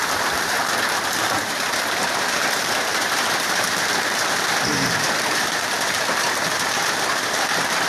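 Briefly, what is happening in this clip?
Steady rain falling, pattering on a corrugated metal roof overhead.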